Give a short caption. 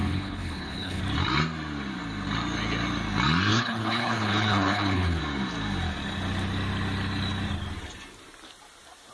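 Peugeot 306 turbo-diesel engine revved over and over while parked.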